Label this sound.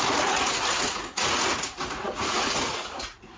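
tissue paper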